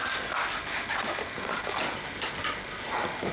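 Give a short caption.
Scattered light clicks and rustles of toys and gift packaging being handled.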